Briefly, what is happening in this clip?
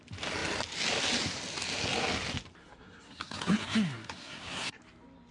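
Large cardboard shipping box scraping along a concrete driveway as it is pushed, in several long scraping slides with short pauses between them.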